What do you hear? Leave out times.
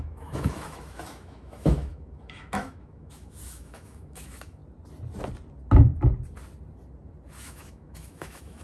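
Products being handled on a wooden table: a large plastic shampoo bottle, a small cardboard box and a coffee tin knocked and set down in a series of irregular thunks, with packaging rustling in between.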